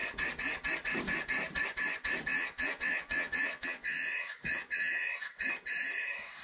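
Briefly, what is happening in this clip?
Single-cylinder lawn mower engine, converted to run as a steam engine, here running on compressed air.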